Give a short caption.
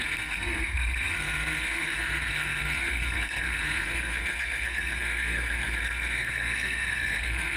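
Off-road race buggy's engine running hard, heard right beside the engine, its pitch rising and falling as the driver works the throttle and gears, over a steady rush of wind and dirt noise.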